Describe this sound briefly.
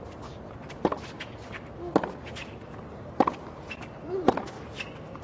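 Tennis ball hit back and forth on a hard court, starting with a serve.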